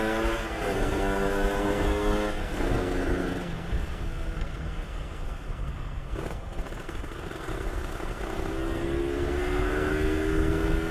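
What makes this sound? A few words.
motorcycle engine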